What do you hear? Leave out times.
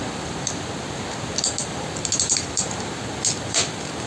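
Scattered small sharp clicks of an Eafengrow EF966 folding knife's parts being handled and fitted together by hand.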